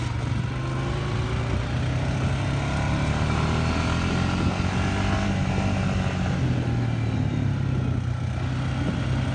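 ATV engine running steadily while riding along, its pitch rising and falling a little with the throttle.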